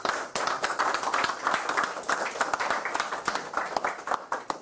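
A small audience applauding, the clapping fading away near the end.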